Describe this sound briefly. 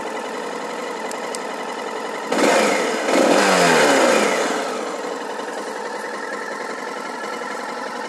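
Suzuki XF650 Freewind's single-cylinder four-stroke engine idling.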